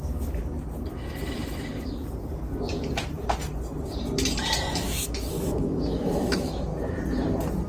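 Hands rolling and pressing a ball of damp clay soil, soft rubbing with a few faint ticks, over a steady low rumble.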